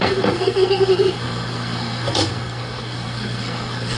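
Sharp clicks or knocks of objects being handled: two close together near the start and one more about two seconds later, over a steady low hum.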